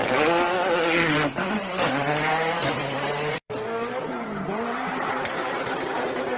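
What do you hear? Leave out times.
A drifting car: the engine revs up and down with tyre squeal, in short clips cut together.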